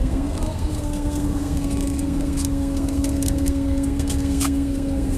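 Boeing 767 on its landing rollout, heard from inside the cabin: a steady low rumble of the wheels and airframe on the runway under an engine hum that holds one pitch. Scattered light clicks and rattles ride on top.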